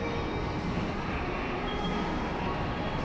Blvd. Aeropuerto, Cerrito de Jerez Nte., León, Gto., Mexico - Centro comercial Altacia.
Altacia mall.
Walking through the corridors of the mall.
I made this recording on july 24th, 2022, at 12:00 p.m.
I used a Tascam DR-05X with its built-in microphones and a Tascam WS-11 windshield.
Original Recording:
Type: Stereo
Caminando por los pasillos del centro comercial.
Esta grabación la hice el 24 de julio 2022 a las 12:00 horas.
Guanajuato, México, 24 July